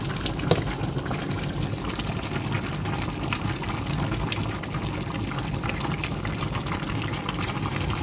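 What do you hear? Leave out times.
Pans boiling on the stove, a steady bubbling hiss, with a few sharp clinks of cookware.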